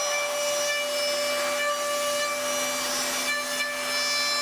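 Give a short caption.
Datron high-speed CNC milling machine cutting an aluminium block with a small end mill: a steady high spindle whine over a hiss of cutting.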